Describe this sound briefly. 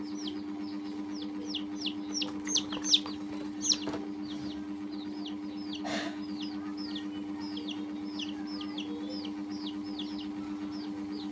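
Domestic chicks peeping.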